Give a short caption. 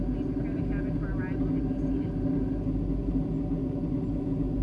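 Steady cabin noise of a Boeing 757 in flight: a low, even rumble of engines and rushing air with a few constant tones, unchanging throughout.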